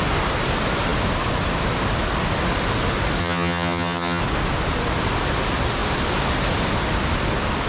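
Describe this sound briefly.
Steady roar of rushing water from the Iguazu River's rapids and falls.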